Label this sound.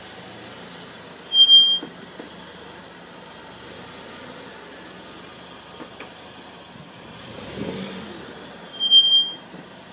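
train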